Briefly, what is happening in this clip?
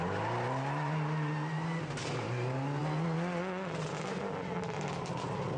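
Rally cars sliding through tight tarmac turns: a Toyota GR Yaris Rally2's turbocharged three-cylinder revving with squealing tyres.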